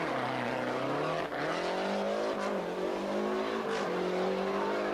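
Lancia Delta Integrale rally car's turbocharged four-cylinder engine accelerating hard away, the revs climbing and dropping back at three upshifts, each shift marked by a short sharp break in the note.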